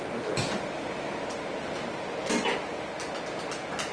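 A few soft clicks and knocks of handling in a pause between songs, over a low room background; the loudest is a quick double knock about two and a half seconds in, with lighter ticks near the end.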